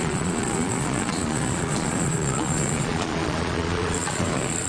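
Steady din of road traffic around a busy roadside kitchen, with a few faint clicks.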